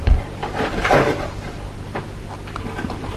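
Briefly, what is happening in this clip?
Cardboard Happy Meal box rustling and knocking as a pomsky puppy noses it and pushes it over.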